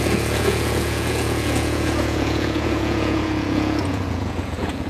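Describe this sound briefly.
ATV engines running steadily at low speed, an even motor hum.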